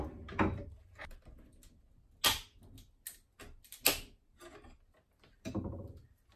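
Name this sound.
hammer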